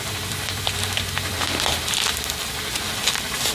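A few faint crinkles and ticks from a clear plastic bag of potting soil handled in the hands while a syringe is pushed into it.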